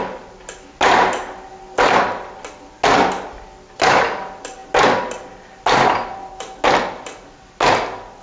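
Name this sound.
punching panel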